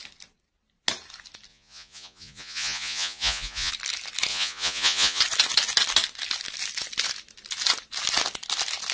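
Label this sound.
plastic wrapper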